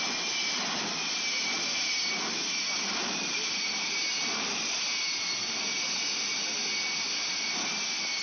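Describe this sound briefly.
Jet engine of a jet-powered drag-racing semi truck running steadily: a loud, constant roar with a high-pitched whine that holds its pitch.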